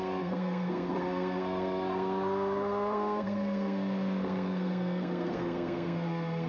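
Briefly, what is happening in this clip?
Motorcycle engine running under way, its pitch climbing slowly as it accelerates and stepping abruptly at gear changes several times.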